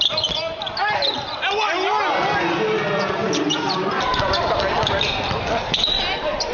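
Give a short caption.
Live gym sound of a basketball game: a basketball bouncing on the hardwood court, with players' and spectators' voices echoing in the large hall.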